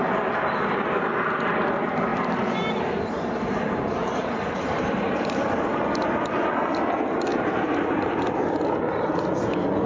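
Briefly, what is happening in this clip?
Four Blue Angels F/A-18 Hornet jets in diamond formation passing overhead.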